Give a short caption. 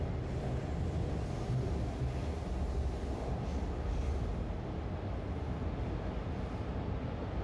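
Toronto TTC T1 subway car running through the tunnel just after leaving a station, heard from inside the car: a steady low rumble of steel wheels on rail.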